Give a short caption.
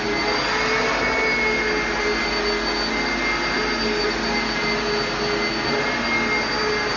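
Oreck XL upright vacuum cleaner running steadily while pushed over carpet, a constant motor whine over airflow noise.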